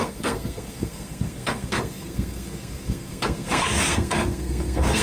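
A few light metallic clicks as the door of an aluminium stovetop oven is unlatched and opened, then a metal baking tray sliding out over the oven rack, metal on metal, starting a little under four seconds in.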